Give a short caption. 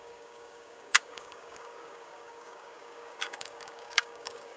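Hand tools clinking and clanking against a Volkswagen 1600 engine case during disassembly: scattered sharp metallic clicks and knocks, uneven in timing, some louder than others.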